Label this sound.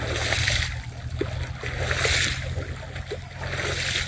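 waves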